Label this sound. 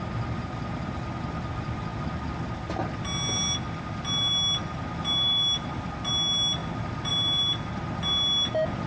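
backup alarm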